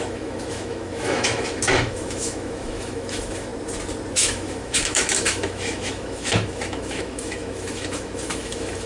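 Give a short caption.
Kitchen knife tapping and clicking against a plastic cutting board as ham is cut into small pieces.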